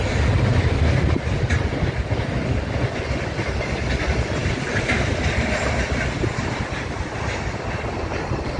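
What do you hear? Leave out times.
Container wagons of a broad-gauge freight train rolling past.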